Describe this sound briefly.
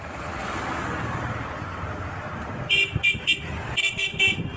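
Steady street traffic rumble.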